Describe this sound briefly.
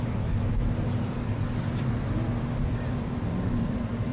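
Supercar engines running at low speed as the cars move slowly along the track, a steady low drone.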